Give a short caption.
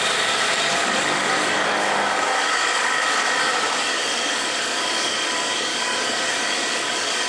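Abene VHF-3 milling machine face-milling a metal block with an indexable face mill fitted with round Seco RPHT 1204 inserts, turning at 720 rpm, 2 mm deep and feeding at 1000 mm/min under about 2.7 kW of spindle load: a steady, loud cutting noise over the spindle drive.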